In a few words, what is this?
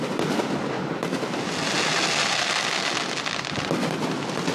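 fireworks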